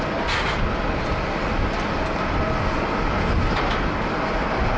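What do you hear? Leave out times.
Airbus A350-900's Rolls-Royce Trent XWB turbofans at climb thrust just after take-off: a steady low jet rumble with a broad hiss.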